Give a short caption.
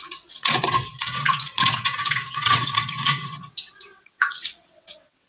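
Water sloshing and dripping as hands rub and rinse raw fish pieces in a steel bowl of water. The sound comes in irregular bursts with short pauses, and there are a few sharp clinks against the bowl.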